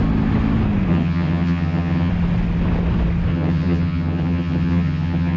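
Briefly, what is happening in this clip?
Suzuki V-Strom motorcycle engine pulling steadily uphill, with wind rush.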